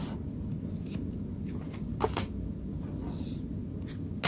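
Tarot cards being handled off-camera over quiet room tone: a couple of light clicks about two seconds in and one sharper knock near the end.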